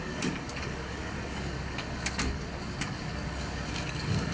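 A padlock and its keys clicking and clinking against a metal door hasp as it is locked, with three sharp metallic clicks about two seconds apart and lighter taps between them.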